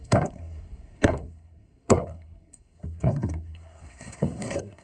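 Stale, hard bread being pounded to crumbs on a wooden dock rail: five sharp knocks on the wood, about a second apart.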